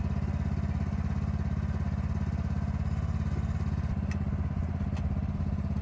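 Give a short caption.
Gas engine of a Woodland Mills HM126 portable bandsaw sawmill running steadily.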